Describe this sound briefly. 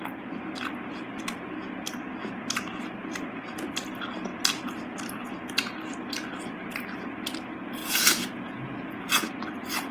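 Close-up mouth sounds of a raw apple being eaten.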